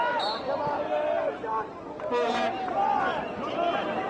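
Men's voices shouting and calling out on a football pitch, with a louder shout about two and a half seconds in.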